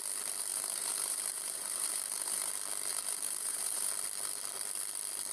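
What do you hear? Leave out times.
Flux-cored wire welding arc from a Parkside PFDS 120 A2 gasless welder, crackling steadily without a break as it welds steel.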